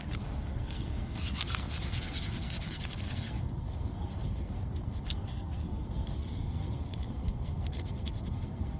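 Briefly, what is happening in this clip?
Knife blade scraping and shaving thin dry kindling sticks, with small clicks of wood being handled.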